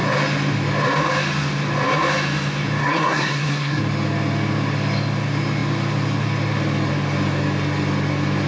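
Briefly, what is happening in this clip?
Isuzu G180 four-cylinder engine running steadily on an engine dynamometer at around 3,000 rpm, heard from the control room through the cell's glass.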